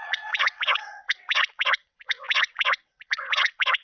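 Quail (batair) calling: a rapid series of short, sharp notes, often in pairs, repeated without pause. It is a recorded call played to lure quail for catching.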